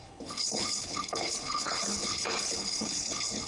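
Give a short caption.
Spatula stirring whole cumin, fennel seeds and black peppercorns as they dry-roast in an empty kadai, scraping and clinking against the metal in a series of irregular strokes.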